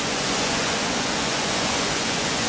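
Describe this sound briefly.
Hurricane wind and heavy driving rain: a loud, continuous rush of noise. Its character changes abruptly several times where the footage cuts from one clip to the next.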